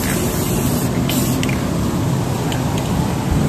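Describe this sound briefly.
Aerosol spray paint can spraying in repeated bursts, some brief and some longer.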